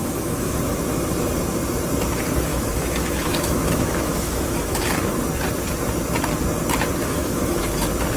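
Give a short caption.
Steady rushing of a gas burner under a wok of water boiling with sea snails in it, with a few sharp clicks of a metal spatula against the shells and the pan.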